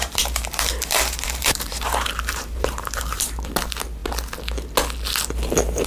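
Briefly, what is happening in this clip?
Sheets of edible coloured paper being bitten and chewed close to the microphones: crisp crunches and crackles throughout.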